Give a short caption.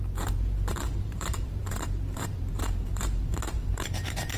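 A thin metal pick scratching and picking at pitted, flaking rust on a steel knife blade, a dense run of small ticks and scrapes.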